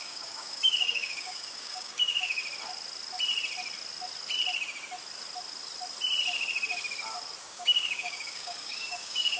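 Forest insect chorus: a steady high buzz in long stretches with short breaks, repeated falling chirps about every second and a half, and a soft, even ticking about three times a second.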